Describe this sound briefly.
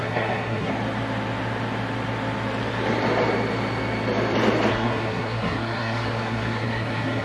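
Steady hum of workshop ventilation and machinery, with light handling noises from metal pump parts.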